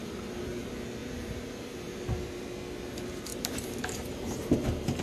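Steady hum of the machinery in a boiler and mechanical room, holding a few fixed pitches. There is a low thump about two seconds in, and a few light clicks and rattles near the end as a latch-blocking strap is handled on the door lever.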